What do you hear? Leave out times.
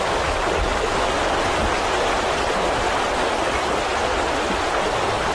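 Small rocky stream running steadily over riffles and little cascades, a constant even rush of water.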